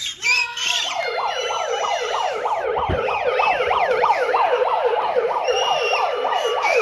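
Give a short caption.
A siren sounding in a fast yelp pattern.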